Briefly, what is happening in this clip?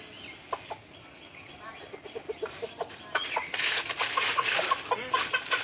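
A rooster clucking rapidly and over and over, calling hens to food, with short bursts of rustling in dry leaves as it scratches.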